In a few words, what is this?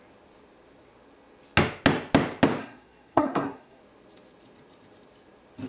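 hammer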